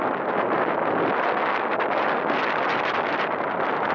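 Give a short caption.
Wind buffeting the microphone in loud, uneven gusts.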